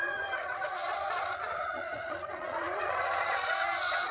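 Many gamefowl chickens calling at once, roosters crowing and hens clucking, their calls overlapping with no break.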